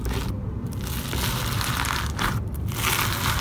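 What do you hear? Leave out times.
Foam-bead slime (floam) being kneaded and squeezed by hand.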